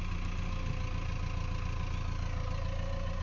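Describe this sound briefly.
Farm tractor's diesel engine running steadily at low revs, an even, unchanging engine note.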